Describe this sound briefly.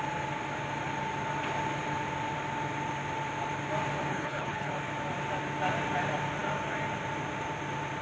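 Electric motor and hydraulic pump of a crane's power pack running with a steady whine, driving the boom and grab.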